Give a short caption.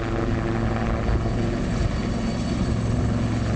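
Westland Lynx helicopter running loud and steady: rotor blades and its twin Rolls-Royce Gem turboshaft engines as it hovers and manoeuvres low.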